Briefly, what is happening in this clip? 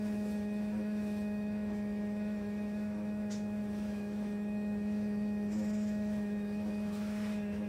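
A woman humming with closed lips in Bhramari (humming bee) breath.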